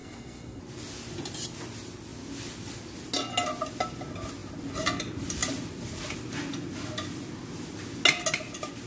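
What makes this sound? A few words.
utensil clinking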